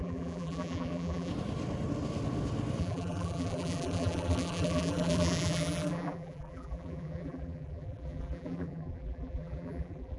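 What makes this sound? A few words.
freight train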